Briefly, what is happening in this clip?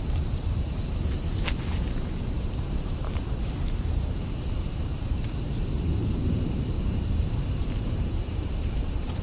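Insects droning in a steady high-pitched chorus, over a low rumble, with a few faint clicks.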